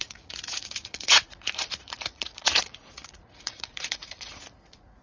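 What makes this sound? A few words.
foil wrapper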